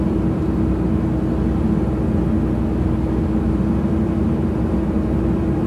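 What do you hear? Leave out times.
JCB 3DX backhoe loader's diesel engine running steadily while the backhoe arm digs and lifts dirt: one constant hum that hardly changes in pitch or loudness.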